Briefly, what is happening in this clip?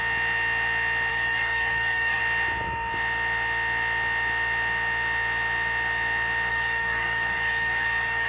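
Pulse motor running on four drive coils at 12 volts.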